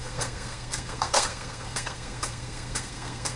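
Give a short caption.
Irregular light clicking and patting as juggling balls are caught in the hands and the plastic layers of a gigaminx puzzle are turned.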